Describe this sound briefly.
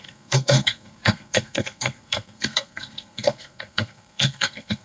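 Typing on a computer keyboard.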